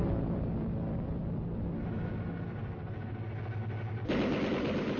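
Propeller warplanes' piston engines drone steadily. About four seconds in, a sudden loud blast of noise breaks in and goes on to the end.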